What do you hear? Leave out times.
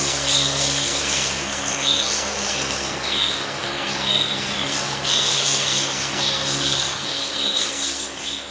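Dry seed mix rustling and shifting as hands stir it in a tub, with small birds chirping in the background.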